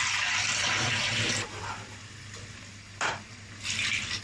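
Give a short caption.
Beef curry in thin, watery gravy being stirred with a spatula in a non-stick pot, the liquid sloshing and splashing in two longer spells, with a few sharp knocks of the spatula against the pan in between.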